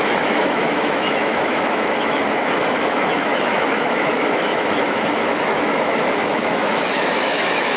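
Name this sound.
freight train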